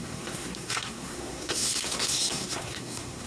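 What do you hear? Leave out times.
A sheet of paper being folded and creased by hand.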